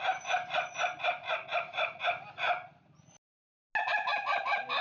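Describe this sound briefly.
Ayam ketawa (laughing chicken) rooster crowing.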